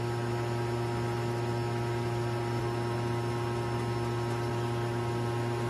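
Steady electrical mains hum with a few fixed tones over a faint hiss; nothing else stands out.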